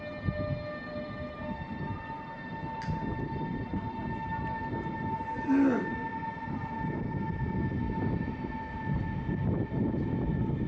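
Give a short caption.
CRH5 high-speed electric trains moving through a station.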